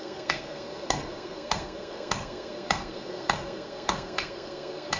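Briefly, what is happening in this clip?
Hand hammer striking red-hot steel on an anvil while forging a drawknife blade.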